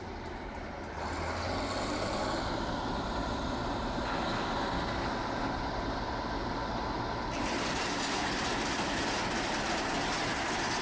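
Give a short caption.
Bizon Z056 combine harvester running at work, its diesel engine and threshing machinery making a steady loud mechanical din.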